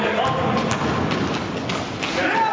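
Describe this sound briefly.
Live sound of a basketball game on a hardwood gym floor: the ball bouncing, sneakers squeaking, and players' voices calling out.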